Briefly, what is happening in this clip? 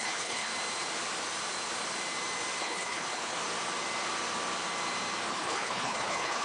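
Loud, steady engine-room din of a tanker's running machinery, with diesel engines, pumps and ventilation blending into a dense roar with a few steady high-pitched whines.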